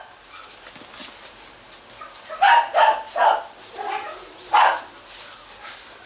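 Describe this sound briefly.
A dog barking in short, sharp barks that come in small groups with pauses between.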